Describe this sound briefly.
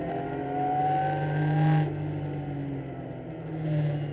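BMW race car's engine heard from inside the cockpit, running hard. Its pitch sinks as the car slows for a corner.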